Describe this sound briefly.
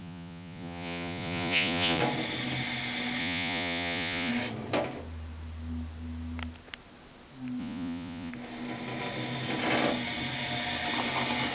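Water rushing through a chrome bath mixer tap with a damaged diverter as its lever is opened and shut, in two runs of hiss with a low steady hum of tones underneath that shifts in pitch; the faulty diverter lets the tap leak.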